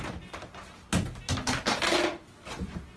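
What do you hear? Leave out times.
A scuffle on a concrete floor: a string of sharp thuds and knocks.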